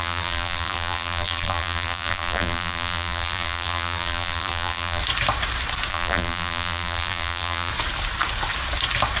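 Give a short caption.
Bacon strips frying in their rendered fat on a flat griddle: a steady sizzle with frequent sharp crackling pops.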